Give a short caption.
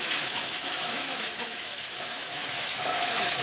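Toyoda Y-type power looms weaving, a dense continuous mechanical clatter of several looms running at once.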